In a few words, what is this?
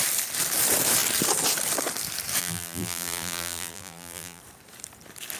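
plastic bag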